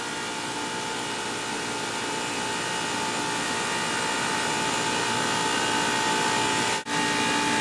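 Water-source heat pump running in cooling mode, a steady mechanical hum with a couple of constant tones, growing gradually louder as its water valve is closed down to raise the head pressure. It drops out briefly near the end.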